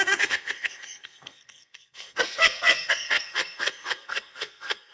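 A person laughing hard in quick repeated bursts, about four or five a second. The laughter dies down about a second in and breaks out again, louder, about two and a half seconds in.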